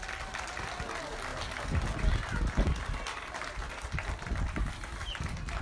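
An outdoor crowd applauding, many hands clapping together with scattered voices, and a few low thuds about one and a half to two and a half seconds in.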